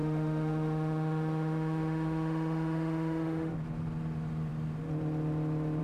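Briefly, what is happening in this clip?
Fiat Abarth 1000's rear-mounted four-cylinder engine heard from inside the cabin under hard track driving. It holds high revs.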